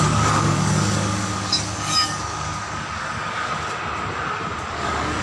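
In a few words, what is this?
wheel rim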